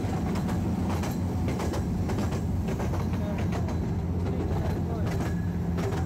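Train running on rails: a steady low rumble with irregular sharp clicks and knocks throughout.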